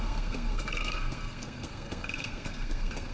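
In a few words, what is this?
dirt bike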